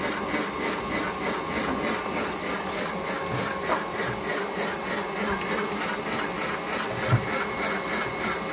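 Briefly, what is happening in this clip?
Electric honey extractor running: a steady motor hum with an even pulsing from the spinning drum, and a couple of short knocks.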